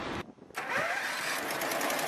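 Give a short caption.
Machinery on a service truck: a motor whines in several short on-and-off runs, each starting with a quick rise in pitch.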